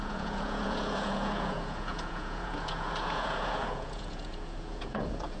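Street traffic heard from inside a stopped vehicle, with passing cars swelling and fading. One sharp knock comes about four and a half seconds in, with a fainter one a second later.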